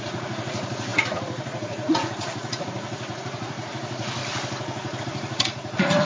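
Steady low engine hum with an even, rapid pulse, like a small motor running without a break. A few sharp clicks of a metal scoop and spoon against a bowl come about half a second in and near the end.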